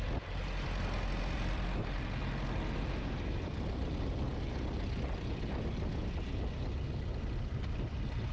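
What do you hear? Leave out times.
1961 Massey Ferguson 35's 2.3-litre four-cylinder diesel engine running steadily under load as it pulls a two-furrow mounted plough through the soil.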